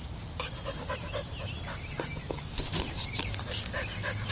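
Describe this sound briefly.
Dog panting as it plays.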